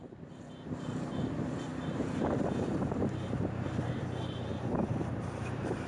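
Vehicle engine running steadily with a low hum, heard from a moving vehicle along with wind noise on the microphone.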